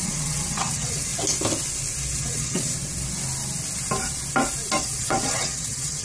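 Chopped banana flower sizzling in butter in a nonstick frying pan while a wooden spatula stirs it. The spatula knocks and scrapes against the pan several times, loudest about four and a half to five seconds in.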